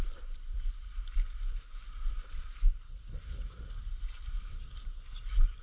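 Walking through tall dry grass with a body-worn camera: irregular low thumps of footfalls and camera jostle over a steady rustling hiss, the loudest thump about five and a half seconds in.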